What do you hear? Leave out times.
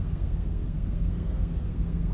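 A steady low engine hum from a motor running nearby, even throughout, with a few faint ticks.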